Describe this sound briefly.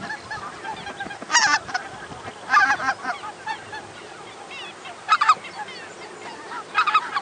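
A large flock of geese calling all the time: a dense chorus of overlapping honks, with single louder calls standing out now and then.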